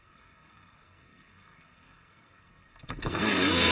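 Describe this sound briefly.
Several dirt bike engines idling and revving together on a race start line, a tangle of overlapping rising and falling engine notes.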